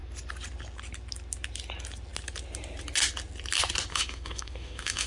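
Paper or plastic mail packaging being torn open and crinkled by hand. A run of small rustles, with two louder tears about three and four seconds in and more rustling near the end.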